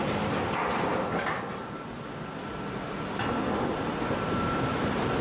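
Hydraulic roof-sheet crimp-curving roll forming machine running, the corrugated steel sheet clattering as it is crimped and fed out. There are sharp metallic clanks about half a second in, again half a second later and once more about halfway through, over steady machine noise with a faint high whine.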